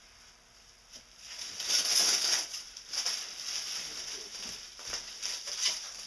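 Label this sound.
bubble wrap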